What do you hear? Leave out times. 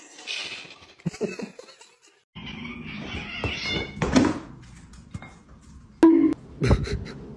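Cats vocalizing in a string of short home-video clips, with short irregular cries separated by gaps. The background noise changes abruptly at the cuts between clips.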